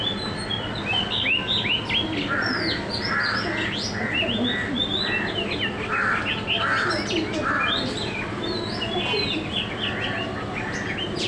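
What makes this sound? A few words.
bird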